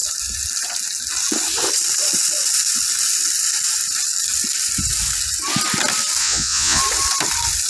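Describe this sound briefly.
Sausages sizzling on a small disposable charcoal grill: a steady hiss, broken by scattered clicks and knocks.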